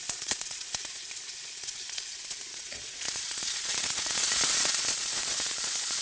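Sliced onion half-rings sizzling in hot oil in a frying pan, with scattered small pops; the sizzle grows louder from about halfway through.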